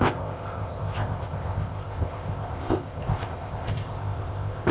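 Four sharp clicks, irregularly spaced a second or two apart, from the engine's mounting rail on a tofu grinder as the V-belt tension is being adjusted by hand, over a steady low hum.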